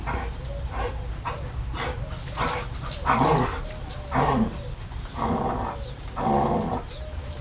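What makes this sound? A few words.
dog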